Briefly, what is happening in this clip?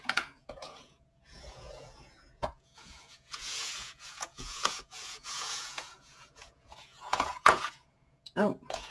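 Paper being rubbed and pressed down along the edges of a cardstock-covered chipboard album cover with a handheld tool, in scratchy strokes that come and go. There are a few sharp knocks.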